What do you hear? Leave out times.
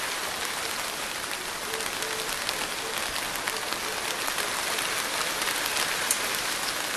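Steady rain falling, with individual drops ticking through it.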